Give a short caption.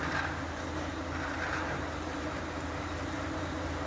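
A steady low mechanical drone, engine-like, running unchanged throughout, with a few faint clinks and a short click from work under the truck.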